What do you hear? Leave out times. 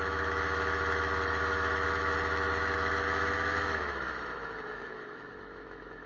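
Small propeller aircraft's engine running steadily at power.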